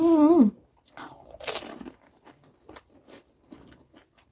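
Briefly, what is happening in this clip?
People chewing crisp panipuri shells filled with spicy water and potato, many small crunching and mouth sounds.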